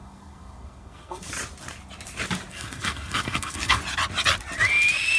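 American Bully dog panting and snuffling close to the microphone in quick, uneven breaths, starting about a second in. Near the end comes one short high whine that rises and then holds.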